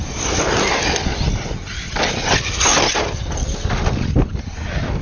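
Wind buffeting the microphone over an ARRMA Kraton RC truck being driven hard on a dirt track: a gritty rush of tyres on loose dirt, with several sharp knocks of landings and impacts, most of them around the middle.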